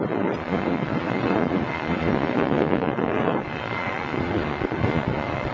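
Helicopter flying low overhead: a steady rotor and engine noise that eases slightly a little under four seconds in.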